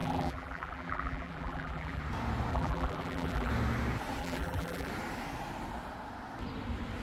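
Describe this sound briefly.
Road traffic on a city boulevard, with cars passing.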